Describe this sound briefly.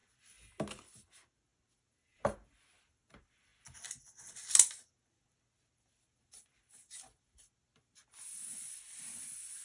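Hands handling a cardboard iPad Pro box on a wooden table: the cardboard rubs and scrapes as the lid is worked off, with several sharp taps and knocks of the box.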